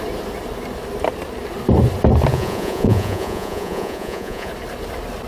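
Honeybees buzzing steadily as a package of bees is emptied into a top bar hive, agitated by being shaken out. About one and a half seconds in, three loud thumps, the first two close together, as the wooden-framed bee package is knocked against the hive to dislodge the bees.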